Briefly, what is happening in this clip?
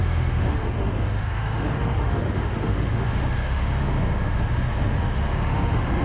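Motorcycle engine running at a steady cruising pace, with wind and road noise.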